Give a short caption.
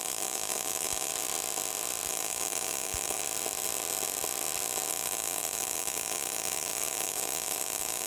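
MAG welding arc from a MIG200 D3 welder burning continuously on thick flat steel with 0.8 mm solid SG2 wire at 155 amps and 21 volts: a steady, even hiss. The welder judges these settings to weld a bit better than the last ones.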